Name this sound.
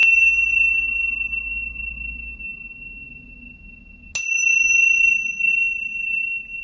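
tingsha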